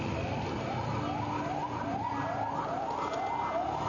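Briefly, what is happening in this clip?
Wind rushing over the camera microphone and the running engine of a Honda Click 125i single-cylinder scooter on the move.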